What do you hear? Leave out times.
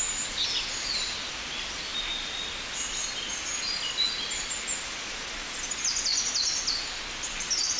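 Birds chirping and trilling: many short, high calls overlapping over a faint hiss.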